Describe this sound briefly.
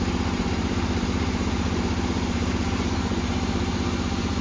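Large vertical band saw running steadily while resawing a block of teak into slabs.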